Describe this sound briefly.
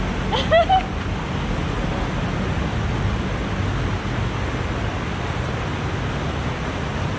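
Steady rushing of a shallow river flowing over rocks, with a low rumble underneath.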